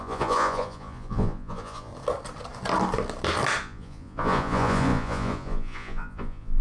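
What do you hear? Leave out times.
A sealed hockey card box being opened by hand: irregular tearing, rustling and rubbing of wrapper and cardboard.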